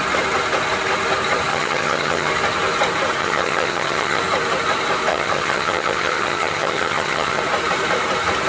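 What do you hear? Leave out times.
A 1K62 screw-cutting lathe running, its geared headstock giving a steady whine with the chuck spinning as a small part is turned.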